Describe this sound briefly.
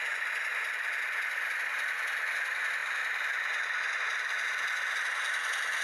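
Märklin H0 V36 model diesel locomotive running under an ESU sound decoder: a steady hiss of decoder sound from its small speaker mixed with wheel and track noise.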